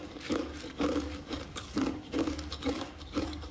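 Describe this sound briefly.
Hard ice chunks being crunched and chewed close to the microphone: a dense run of crisp cracks and crunches in a steady chewing rhythm.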